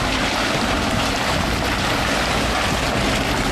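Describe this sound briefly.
Dragon's Mouth Spring, a hot spring at the mouth of a cave, churning steadily as steam and gas burst up through the water and slosh it against the cave walls, with a low rumble underneath.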